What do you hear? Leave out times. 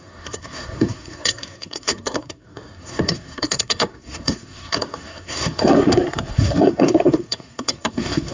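Metal hand tools clicking and clinking at an irregular pace as nuts are turned by hand on a trailer brake assembly, with a few louder, busier stretches.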